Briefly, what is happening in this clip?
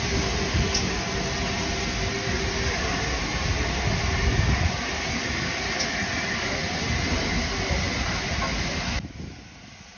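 Steam locomotive standing with a steady, loud hiss of steam.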